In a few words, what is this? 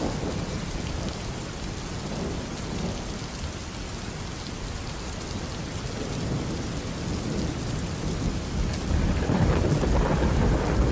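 thunder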